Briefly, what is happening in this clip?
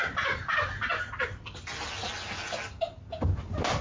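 A person's short vocal sounds and rustling.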